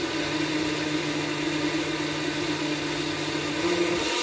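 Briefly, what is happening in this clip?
Countertop blender motor running at speed, blending thick homemade tomato pizza sauce. It runs steadily.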